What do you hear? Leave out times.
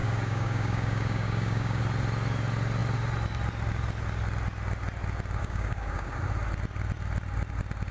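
Triumph Bonneville T120 parallel-twin motorcycle engine pulling up through the gears.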